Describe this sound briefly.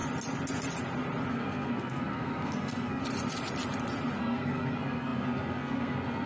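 Steady hum of a laminar air flow cabinet's blower.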